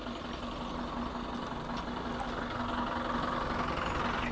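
Motorbike engine idling steadily, with a swell of louder noise in the last couple of seconds.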